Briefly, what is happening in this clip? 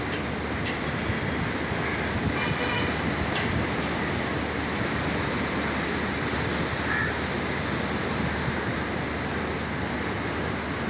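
Steady noise of road traffic.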